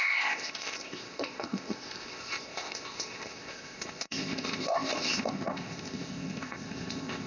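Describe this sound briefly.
Water sloshing and splashing around a large sea snail shell in a pot, in several short bursts.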